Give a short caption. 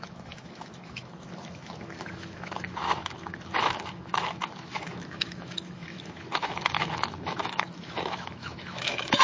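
Raccoons chewing and crunching food close by: irregular sharp crunches and clicks.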